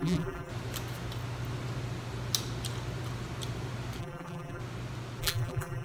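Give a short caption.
Close-miked eating sounds: a few sharp clicks and smacks of the mouth and fork as a forkful of food is eaten, over a steady low hum.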